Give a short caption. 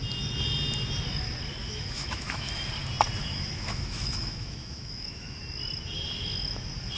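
Steady high-pitched insect buzzing over a low outdoor rumble, with short chirping calls now and then and a few faint knocks.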